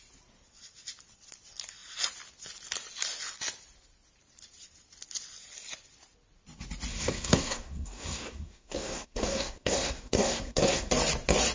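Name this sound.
kitchen knife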